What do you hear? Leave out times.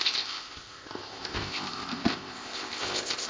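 Handling and rustling while someone climbs into a car.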